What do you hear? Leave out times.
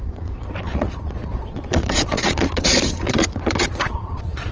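A handful of small steel hex-head bolts jingling and clinking together in a hand.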